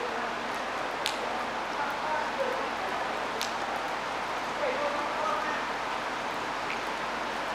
Middlebrook Ave, Staunton, VA, USA - Waiting for a Train
Once a busy station, Staunton is now a whistle stop. Recorded on a somewhat sweltering weekday afternoon about fifteen feet from the tracks and maybe ten times that distance to the Middlebrook Avenue. One can hear the sound of the original station building being renovated for the sake of a new business, traffic on the street, a gentle summer shower and its stillicide dripping from the canopy. In its heyday this was a bustling place. It may bustle again in the future, but for now it is like an eddy somewhat apart from the main stream of life and traffic through downtown, with only a freight train or two each day and six passenger trains each week.